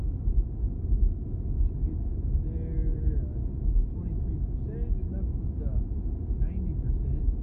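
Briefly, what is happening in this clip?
Steady road and tyre noise heard inside the cabin of a Tesla Model S 85D cruising at about 60 mph, with no engine note. Voices talk in stretches over it.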